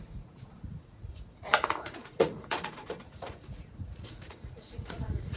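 Short, quiet snatches of speech over a low, steady background rumble, with a brief hiss just after the start.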